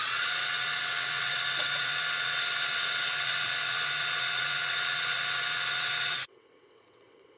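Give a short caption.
Small metal-turning lathe running with a brass part in the chuck.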